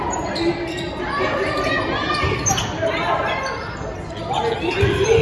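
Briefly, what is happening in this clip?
Indoor volleyball rally: the ball is struck several times, each hit a short thud, echoing in a large gym, while players shout and call throughout.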